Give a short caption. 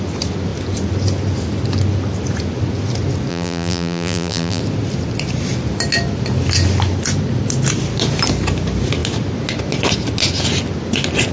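Sticky slime being stretched, squeezed and scooped out of a plastic tray by hand, making wet sticky clicks and pops.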